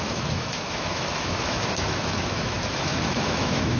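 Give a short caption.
Heavy thunderstorm rain pouring steadily.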